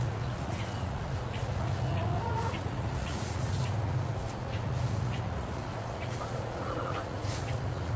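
Chickens clucking now and then over a steady low hum.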